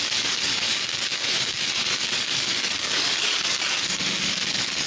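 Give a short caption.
Ground beef sizzling on a hot flat-top griddle.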